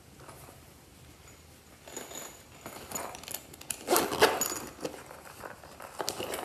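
A zipper on a rabbit-shaped toy pouch being pulled open, with rustling and handling of the pouch and a few small clicks. It starts about one and a half seconds in, after near quiet, and is loudest about four seconds in.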